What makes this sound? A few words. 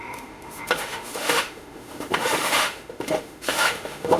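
cooking utensil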